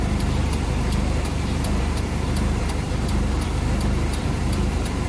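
Turn-signal flasher relay ticking steadily, a few clicks a second, over the low steady hum of the Honda Civic's engine idling.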